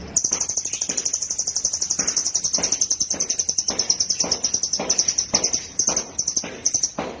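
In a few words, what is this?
nuthatch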